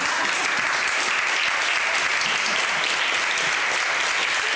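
Audience applauding steadily, a dense clapping that cuts off suddenly near the end.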